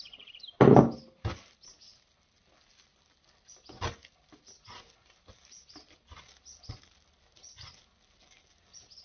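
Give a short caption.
Enriched pan dulce dough being kneaded by hand on a wooden board.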